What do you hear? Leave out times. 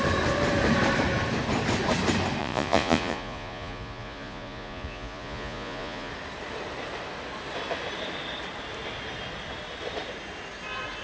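A 15-car Mumbai suburban electric multiple unit accelerating from standstill past the platform. Wheels click and rattle over the rail joints under a loud rumble, with short electric whines from the traction equipment.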